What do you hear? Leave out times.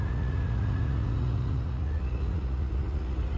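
Norton Commando parallel-twin engine running as the motorcycle is ridden.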